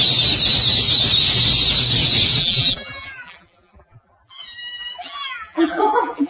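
A dense, steady chorus of peeping from a large crowd of chicks, cutting off suddenly about two and a half seconds in. Then kittens meowing: a few short high meows falling in pitch, the loudest near the end.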